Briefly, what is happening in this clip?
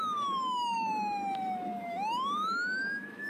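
Ambulance siren wailing: each cycle rises quickly.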